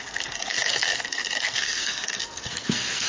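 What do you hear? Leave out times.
Two eastern Hercules beetles grappling: continuous scratchy crackling as their clawed legs and horns scrape on foam and on each other's shells, with many small clicks.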